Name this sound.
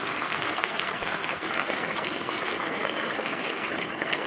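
cricket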